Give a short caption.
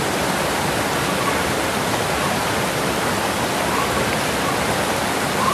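Water pouring over a low concrete dam's spillway into churning whitewater: a steady, unbroken rush.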